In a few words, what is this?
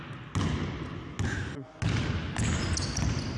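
basketball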